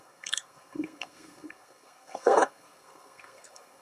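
Close-miked chewing of fast food: short crisp crunches and wet mouth clicks, with one louder, longer chewing sound about two seconds in.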